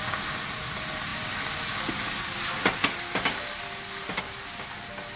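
Freshly added raw chicken pieces sizzling in hot oil in a stainless steel pot, the sizzle easing off slowly. Midway, a wooden spatula knocks against the pot five or six times as the chicken is stirred.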